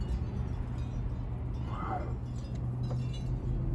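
Metal tube wind chime tinkling faintly, with a few light, high rings about three seconds in, over a steady low rumble.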